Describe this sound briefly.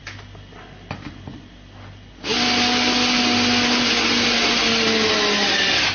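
Parkside PAS 4 B3 4-volt cordless screwdriver running while driving a screw into a wooden board, its whine slowly dropping in pitch as it works.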